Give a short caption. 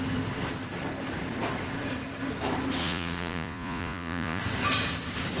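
Automatic liquid sachet filling and sealing machine running.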